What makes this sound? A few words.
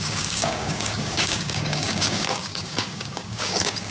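paper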